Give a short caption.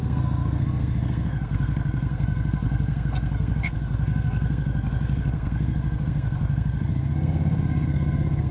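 Harley-Davidson Night Rod Special's liquid-cooled Revolution V-twin running under way, heard close up from the rear footpeg. The engine note rises and falls with the throttle.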